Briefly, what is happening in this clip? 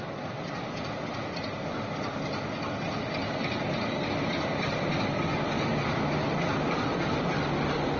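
A passenger train drawn by a diesel locomotive comes slowly into a station.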